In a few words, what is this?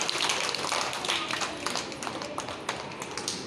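clapping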